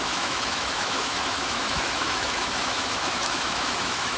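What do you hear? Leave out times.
Rushing water of river rapids, a steady, even rush with no breaks.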